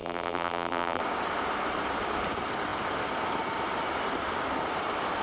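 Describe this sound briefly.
Class 66 diesel locomotive, its two-stroke V12 engine running steadily as it slowly hauls a train of open freight wagons.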